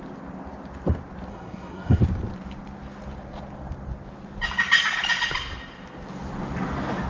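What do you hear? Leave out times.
Wild turkey calling.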